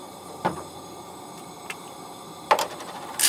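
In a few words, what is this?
frying pan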